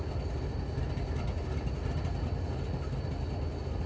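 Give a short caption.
BNSF diesel-electric locomotive idling steadily: a low, even engine rumble with a faint steady high whine.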